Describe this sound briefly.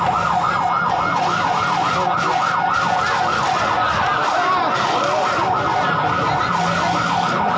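Fire truck siren sounding continuously in a fast, even warble, with a crowd's voices beneath it.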